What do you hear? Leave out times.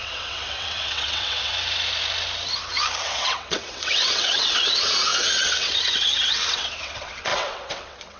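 High-pitched whine of the Traxxas Stampede 4x4 RC truck's brushless motor (Turnigy 3665, 3190 kV) on a 3S LiPo, rising and falling in pitch as the throttle is worked. It comes in three loud runs of revving, with a couple of sharp knocks in the first.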